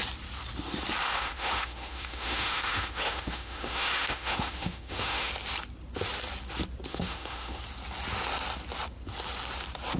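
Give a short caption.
Crunchy slime being squeezed and kneaded into a heap of white granules, crackling and crunching in repeated irregular squeezes with a few sharper snaps.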